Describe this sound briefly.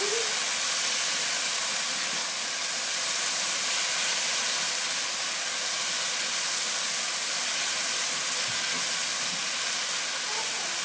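Chicken, jalapeño and green onion sizzling steadily in a hot nonstick frying pan as they are stir-fried with a spatula.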